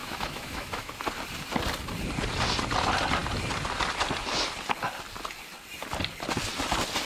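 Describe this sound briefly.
Mountain bike rolling over a leaf-covered, stony singletrack: tyres crackling through dry leaves, with many sharp knocks and rattles as the bike goes over loose stones.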